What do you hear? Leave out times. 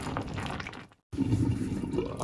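Kimchi stew simmering and bubbling in a cast-iron pot.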